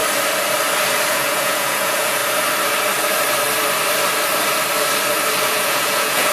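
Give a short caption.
Pig intestine grilling on a wire mesh over charcoal: a steady sizzling hiss at an even level.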